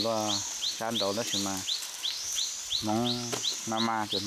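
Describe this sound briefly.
People talking in a relaxed conversation.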